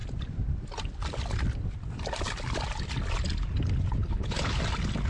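Steady low rumble of wind on the microphone, with repeated scraping and wet splashing as bare hands dig into a small muddy, water-filled hole in dried, cracked mud.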